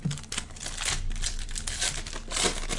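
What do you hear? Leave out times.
Cellophane wrappers of Prizm basketball cello packs being handled and torn open by hand: dense, irregular crinkling and crackling with sharper tearing snaps scattered through.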